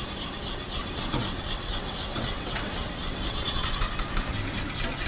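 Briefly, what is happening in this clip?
Wire whisk scraping in quick, even strokes around the inside of a stainless-steel saucepan, stirring milk and cream as it warms, short of the boil.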